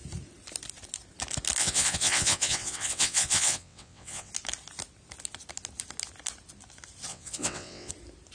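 Hockey card pack wrapper being torn open, with a dense run of crinkling and tearing about one and a half seconds in. After that come lighter, scattered crinkles and clicks as the cards are handled and slid out.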